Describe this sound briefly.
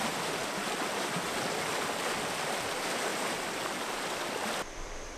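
Whitewater rapids in a rocky creek rushing loudly and steadily.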